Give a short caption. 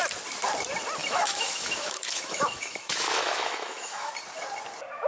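A pack of hunting hounds baying and yelping in quick, overlapping calls while chasing a wild boar.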